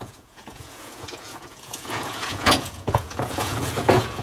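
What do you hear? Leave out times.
Camping gear being unpacked and handled in a small stone hut: irregular rustling, knocks and light metal clinks.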